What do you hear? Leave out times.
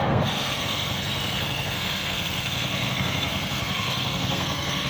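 Large sawmill circular saw ripping a teak log lengthwise, its blade and drive running under load in a steady mechanical din.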